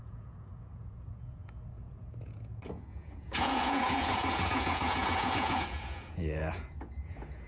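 Starter motor cranking the Mercedes SLK320's 3.2-litre V6 for about two seconds, starting a little over two and a half seconds in, with an even pulse and no catch. It is a crank-no-start that the mechanic puts down to the fuel pump.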